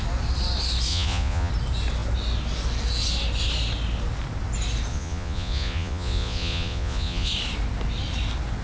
A morning stroll through the old village.
MI, USA, 27 May 2012, ~11:00